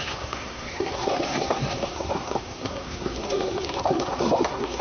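Water trickling and sloshing in and around a small boat, with a few light knocks.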